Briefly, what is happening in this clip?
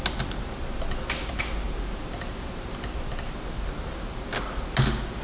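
Computer keyboard and mouse clicks: light, scattered key taps while a dimension value is typed into a CAD sketch.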